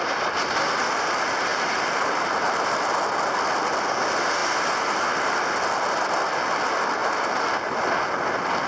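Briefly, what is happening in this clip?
Skis sliding and scraping over hard-packed groomed snow during a downhill run, a steady rushing hiss, mixed with wind on the microphone.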